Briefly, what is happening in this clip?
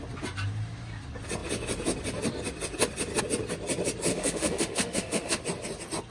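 Steel hand file rasping over a small carved wooden figure in quick back-and-forth strokes. The strokes come in runs broken by short pauses.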